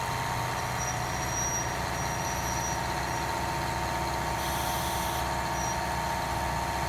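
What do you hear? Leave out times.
KiHa 183 series diesel multiple unit arriving at a station, its DMF13HZ diesel engines running with a steady low rumble.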